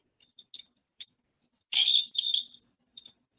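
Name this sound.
clicking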